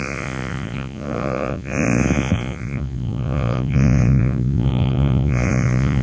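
A German Shepherd puppy groaning and breathing heavily with contentment while being petted. There is a run of wheezy breaths about once a second, with deeper low groans about two and four seconds in.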